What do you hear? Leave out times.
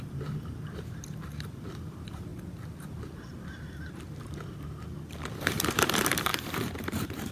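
Crunchy Funyuns onion-flavored corn snack rings being bitten and chewed close to the microphone.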